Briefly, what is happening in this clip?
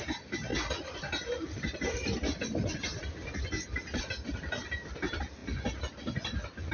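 Freight train's tank cars and covered hopper cars rolling past close by: a steady, dense clatter and clanking of steel wheels on the rails.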